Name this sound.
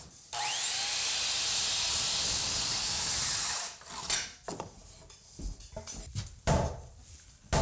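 circular saw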